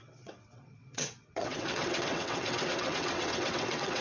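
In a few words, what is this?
sewing machine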